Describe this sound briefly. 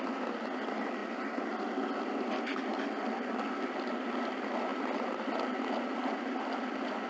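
HO scale model train running along the track: a steady whir of a small electric motor and gearing. A few sharp clicks sound as the wheels cross rail joints and turnouts.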